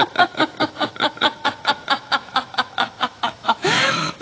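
A man and a woman laughing together in rapid, even pulses of about eight a second, with a longer, louder cry of laughter near the end.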